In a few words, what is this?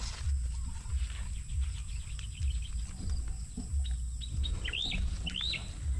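bird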